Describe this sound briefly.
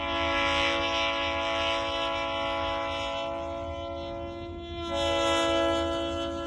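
Diesel locomotive air horn sounding a steady multi-note chord in long blasts, with brief breaks between them, warning for the grade crossing as the train approaches.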